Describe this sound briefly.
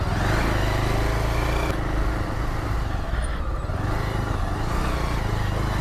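Motorcycle engine running steadily while the bike is ridden along a narrow lane.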